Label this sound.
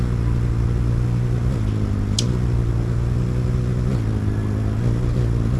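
engine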